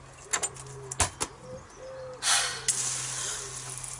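A few sharp clicks of a gate latch and a pigeon cooing, then about two and a half seconds in a loud rush of spraying water starts suddenly and keeps hissing to the end, like rain beginning to fall.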